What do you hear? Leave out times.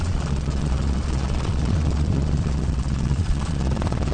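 Helicopter rotor and engine noise, a loud steady rumbling drone that runs on without a break, heard from on board the helicopter.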